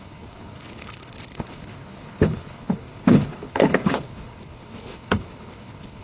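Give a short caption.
Scattered knocks and clunks of gear handled against a plastic fishing kayak.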